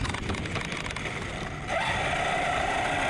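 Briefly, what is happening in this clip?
Traxxas Sledge RC truck's brushless electric motor whining up and down as it drives, with drivetrain rattle and tyres bumping over grass, heard from a camera mounted on the truck.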